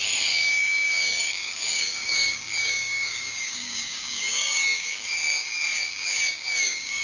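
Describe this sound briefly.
Small handheld electric rotary sander whining at high speed as it wet-sands a plastic motorcycle headlight lens, the final and finest sanding step of a headlight restoration. The whine holds steady, its pitch rising and falling a few times as the load changes.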